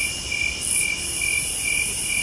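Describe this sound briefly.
Crickets and other insects chirping in a steady chorus. One insect keeps up an even, rapid pulsing chirp.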